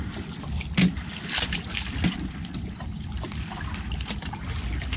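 Water lapping against a small open boat's hull with a low wind rumble on the microphone, and scattered light clicks and taps from handling the line and a small hooked fish, the sharpest about a second in.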